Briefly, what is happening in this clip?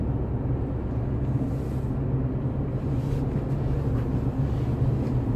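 Car cabin noise while driving: a steady low engine hum and tyre rumble.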